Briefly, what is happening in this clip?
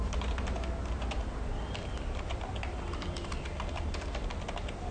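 Typing on a computer keyboard: quick keystroke clicks in irregular runs, over a low steady hum.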